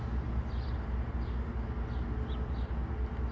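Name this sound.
train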